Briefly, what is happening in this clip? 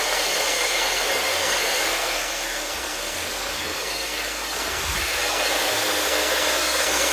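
Handheld hair dryer running steadily on high, blowing wet acrylic pour paint outward across the canvas to open a bloom, its whoosh dipping slightly now and then as it is moved.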